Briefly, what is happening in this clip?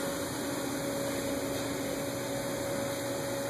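Steady drone of running industrial machinery: a pump-like hum with several held tones over an even noise.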